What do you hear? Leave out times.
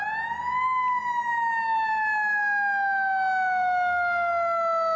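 Fire engine siren.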